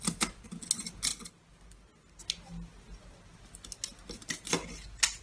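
Snap-off utility knife cutting and scraping at the freshly drilled hole in an aquarium's glass wall: a scattering of sharp, irregular clicks and light scrapes.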